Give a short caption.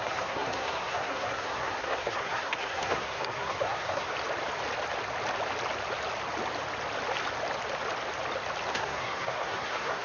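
Stream water running and splashing, with scattered small clicks and knocks through it.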